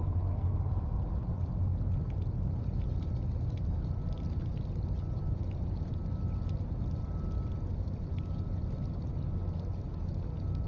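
Fountain water pouring and trickling steadily into a shallow pool from small jets.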